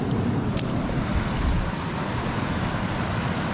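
Steady rushing noise of river water, with wind buffeting the microphone.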